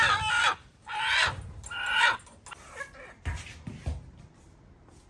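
A desi rooster gives three loud, harsh alarm squawks as it is grabbed by hand, then a couple of soft thumps follow.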